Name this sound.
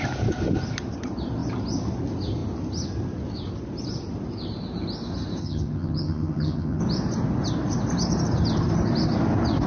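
bird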